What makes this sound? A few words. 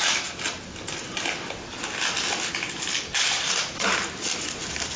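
rolling paper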